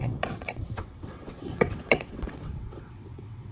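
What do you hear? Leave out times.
Tableware clinking and clattering: tea glasses, saucers, plates and a knife knocking against one another on a table.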